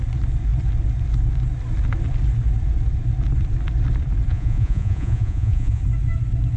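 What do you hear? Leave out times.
Steady low rumble of a mountain bike riding a dirt singletrack, with wind buffeting the camera microphone and the tyres running over the dirt.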